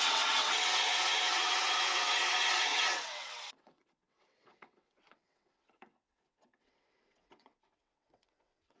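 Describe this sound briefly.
Electric belt file grinding the sheet-metal edge of a cut-down door, its motor whining.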